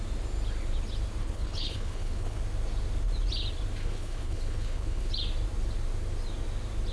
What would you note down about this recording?
morgens im garten, emsige natur, leichte winde, fieldrecordings international: social ambiences, topographic fieldrecordings